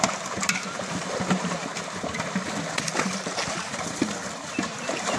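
Water splashing and churning as many fish thrash at the surface inside a seine net hauled tight, with a dense run of quick slaps and spatters.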